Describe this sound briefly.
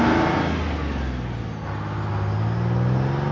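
Engine of a small box truck accelerating.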